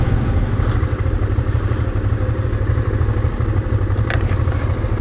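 Honda Transalp 650's V-twin engine running at low revs with a steady rumble. A single sharp click comes about four seconds in.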